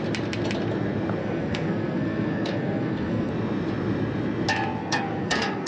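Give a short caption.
Metal clicking and clinking as the broken condenser fan's bent blades and loose hub are handled with an adjustable wrench.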